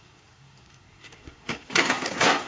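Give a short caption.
Irregular knocks and clatters of hands-on work.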